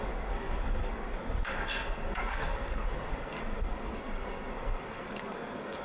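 A steel spoon scraping and clinking against a glass bowl as food is scooped up, with a cluster of sharp scrapes about two seconds in and a few lighter clicks near the end.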